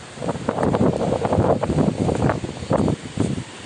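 Gusty wind buffeting the phone's microphone in loud, irregular gusts, starting about half a second in and dropping off shortly before the end.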